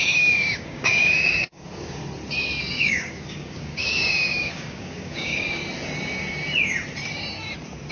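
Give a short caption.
Young parrot chicks, a yellow-crested cockatoo and a blue-and-gold macaw, calling over and over in short, shrill, whistle-like cries, some of them bending down in pitch.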